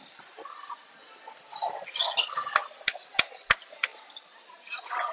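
Basketball game sounds: sneakers squeaking sharply on the court floor, and a basketball dribbled four times in quick succession, about three bounces a second, around two and a half seconds in.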